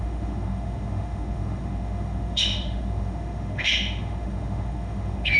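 African grey parrot chirping: three short, high chirps about a second and a half apart, starting almost two and a half seconds in, the last ending in a brief steady whistle. A steady low hum runs underneath.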